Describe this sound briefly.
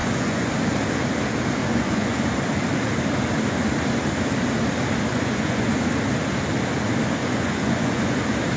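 Waterfall pouring over a rock ledge into a plunge pool: a steady, unbroken rush of falling water.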